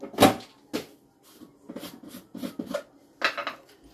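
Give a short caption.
Hard plastic knocking and clattering as a plastic termite bait-station box is handled against a plastic bucket.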